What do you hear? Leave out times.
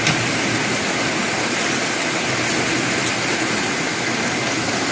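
Steady rain falling on trees and a concrete path: an even hiss.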